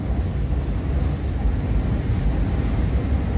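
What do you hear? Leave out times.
Loud, steady rushing roar with a heavy low rumble, heard from inside a commuter train carriage as another train streaks past close alongside on the next track.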